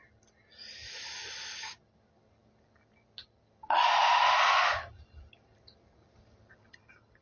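A man breathing hard through his open mouth against the burn of a very hot chili chip. There are two long breaths, the second, about four seconds in, louder and blown out.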